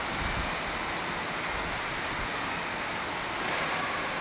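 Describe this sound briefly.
Heavy rain falling steadily: a dense, even hiss of raindrops.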